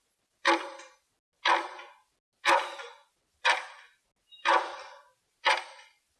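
Clock-style ticking from a countdown timer, one short tick a second, eight ticks in all, marking off the last seconds of the exercise interval.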